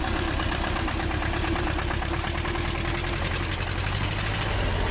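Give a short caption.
Small wheeled tractor's engine running with a rapid, even chugging beat as the tractor works through a muddy stream.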